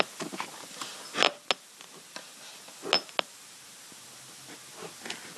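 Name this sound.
clicks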